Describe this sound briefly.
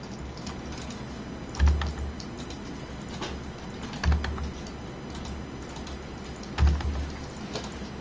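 Computer keyboard keystrokes at an irregular pace, with about seven heavier key presses knocking through the desk, over a low steady background hum.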